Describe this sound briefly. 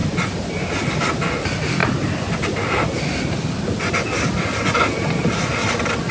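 Black felt-tip marker writing on paper: faint strokes, short and irregular, one after another.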